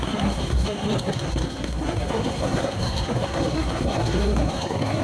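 Road racing bicycles rolling at speed in a pack: the fast buzzing whir of chains, freewheels and tyres, with wind rumbling on the bike-mounted camera's microphone.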